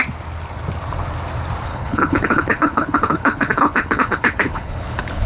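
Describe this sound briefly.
Hand-blown duck call sounding in three runs of quacking notes, the last a faster string of short notes.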